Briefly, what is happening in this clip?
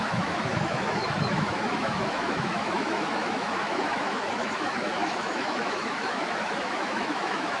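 Steady rushing of flowing stream water.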